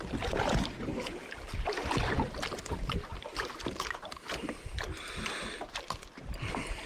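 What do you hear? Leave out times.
Water sloshing against a small fishing boat's hull, with wind on the microphone.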